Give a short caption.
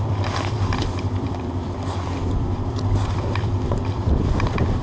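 A steady low rumble runs throughout. Over it come scattered light clicks and knocks as a braided fish-stringer rope and its metal snap clip are handled.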